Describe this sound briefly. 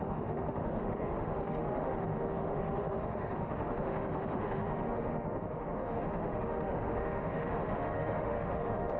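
Bell 212 helicopter in flight, its main rotor beating rapidly and steadily over the turbine engines.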